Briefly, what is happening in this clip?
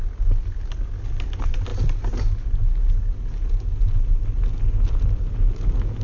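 Mountain bike rolling fast down a dirt forest trail: wind rumbling over the bike-mounted camera's microphone, with the bike rattling and clicking over bumps throughout.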